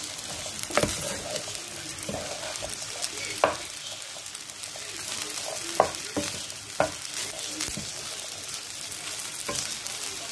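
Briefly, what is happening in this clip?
Wooden spatula stirring and turning fusilli pasta in a frying pan: irregular scrapes and knocks against the pan over a continuous sizzle of frying.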